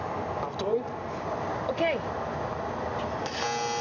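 Steady background hum of workshop extraction ventilation, then, about three and a half seconds in, an electric welding arc strikes and runs with a steady hiss and buzz. The sound is called "a very special sound" ("ganz besonderes Geräusch").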